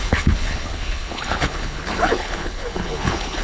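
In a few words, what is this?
footsteps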